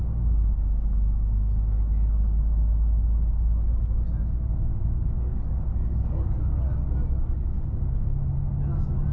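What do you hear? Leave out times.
Volvo B9TL double-decker bus's diesel engine pulling away and building speed, heard from inside the bus as a steady low drone.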